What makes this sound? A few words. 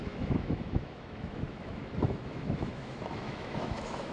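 wind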